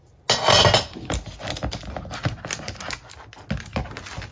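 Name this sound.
scissors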